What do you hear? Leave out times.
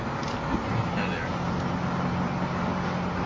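City street traffic noise.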